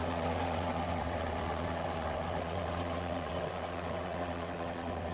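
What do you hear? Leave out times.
Kubota L4508 tractor's four-cylinder diesel engine running steadily under load as it tills a flooded rice paddy, its steel cage wheels churning through the mud. The engine gets slowly quieter over the stretch.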